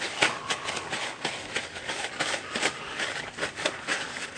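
Paper towel rustling and rubbing against the metal gear assembly of a Milwaukee M18 cordless drill as it is wiped clean: an irregular run of crinkles and short scrapes.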